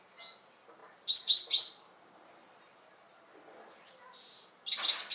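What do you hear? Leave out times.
Male red siskin (Carduelis cucullata) singing in four bursts of fast, high twittering trills.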